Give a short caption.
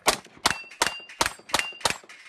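Rapid pistol fire from a Tim Graves custom .38 Super compensated Open pistol.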